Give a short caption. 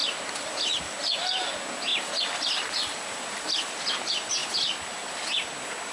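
Birds chirping: many short, high chirps in quick groups, over a steady outdoor background.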